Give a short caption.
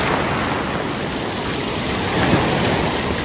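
Ocean surf washing up a pebble beach.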